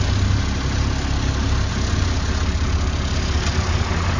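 Bus engine running with a steady low rumble, heard from inside the bus.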